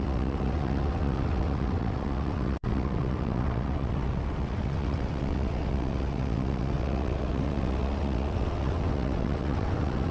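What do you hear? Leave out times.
KTM 1290 Super Adventure's V-twin engine running under way, its note rising and falling with the throttle, mixed with wind noise on the microphone.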